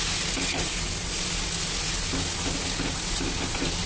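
Metal spatula stirring and scraping a thick, hot jaggery-and-spice mixture around a steel kadhai, a few scraping strokes over a steady hiss from the hot pan.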